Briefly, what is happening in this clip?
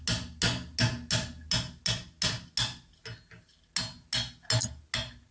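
Light hammer taps on a steel pin punch, driving the hinge pin out of a 1964 Chevrolet Impala door hinge held in a bench vise.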